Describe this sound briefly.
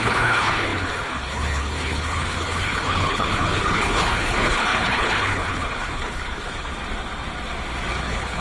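Minibus engine and road noise heard from inside the cab as the vehicle gets under way and picks up speed, growing louder.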